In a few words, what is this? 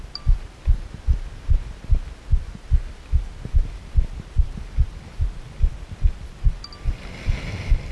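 footsteps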